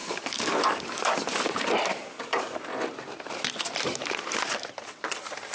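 Irregular clicks, knocks and rustling as the hood of a Ford F-250 pickup is unlatched at the grille and raised.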